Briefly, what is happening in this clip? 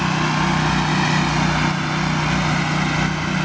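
A truck-mounted crane's engine running steadily at an even speed while the crane lifts a load, with a constant hum.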